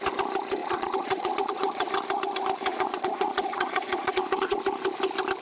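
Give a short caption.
British Seagull 102 outboard, a single-cylinder two-stroke, running steadily on test with its leg in a tub of water, making a rapid, even beat.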